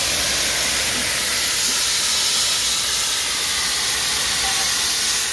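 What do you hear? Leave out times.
LMS Fowler 3F 'Jinty' 0-6-0T tank locomotive blowing off steam at its safety valves: a loud, steady hiss, a sign that the boiler is at full working pressure.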